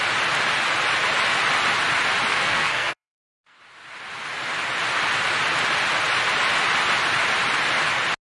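A steady, even hiss like rushing surf or rain noise. It cuts off suddenly about two and a half seconds in, swells back up over about a second, and cuts off again near the end.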